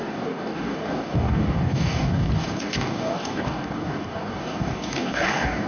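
River water running and lapping around a kayak, with a low rumble on the microphone for about a second, starting about a second in, and a few light knocks.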